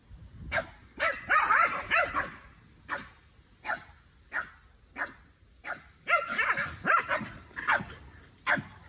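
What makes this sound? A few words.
dog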